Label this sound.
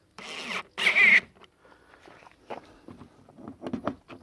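headlamp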